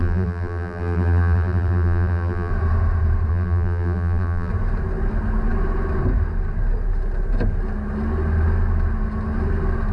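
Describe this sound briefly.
A motor vehicle's engine running steadily, its pitch wavering slightly.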